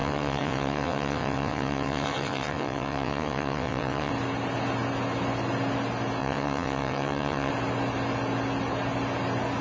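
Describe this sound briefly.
Steady machinery drone with a constant low hum, unchanging in level.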